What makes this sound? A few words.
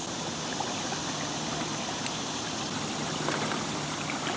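boat wake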